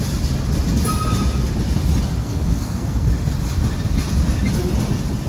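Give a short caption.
Freight cars of a manifest freight train rolling past.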